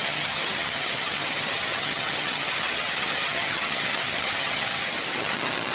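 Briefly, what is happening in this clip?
Taconite pellets pouring down the ore dock's steel chutes into a lake freighter's cargo holds: a steady rushing hiss like a waterfall. It grows fuller and a little louder.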